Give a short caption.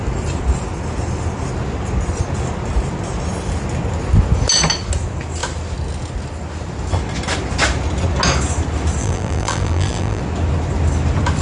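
Forged steel tongs and a steel bar clanking against each other in a bench vise as the tongs' jaws are spread to take thicker stock.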